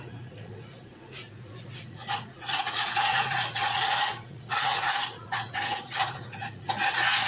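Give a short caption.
A utensil stirring and scraping curry powder around in oil in a nonstick skillet, in two spells of quick strokes, after a few sharp knocks as the spice jar is handled over the pan.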